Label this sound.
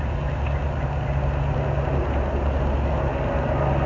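engine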